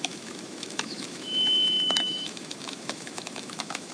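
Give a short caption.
Thin lake ice crackling faintly at a thawing edge as it shifts in a light breeze: scattered sharp ticks and clicks.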